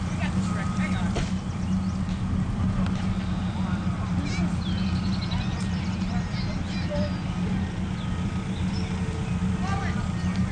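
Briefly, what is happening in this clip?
M4 Sherman tank's engine idling with a steady low rumble.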